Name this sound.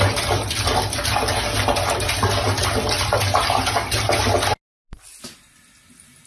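tap water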